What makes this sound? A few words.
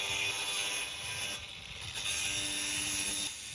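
angle grinder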